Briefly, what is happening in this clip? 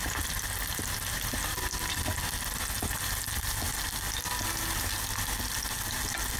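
Breaded chicken feet skins deep-frying in hot oil in a pot.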